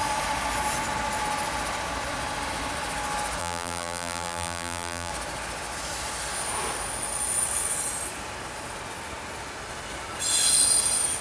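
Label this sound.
freight train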